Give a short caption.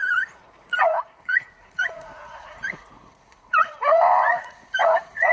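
Beagles baying as they run a rabbit's scent trail: a string of drawn-out bawls and shorter yelps from more than one hound, one call after another with short breaks.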